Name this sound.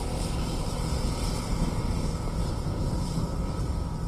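utility vehicle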